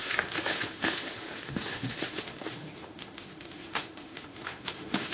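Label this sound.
plastic bag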